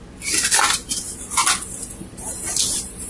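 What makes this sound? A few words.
paper rustling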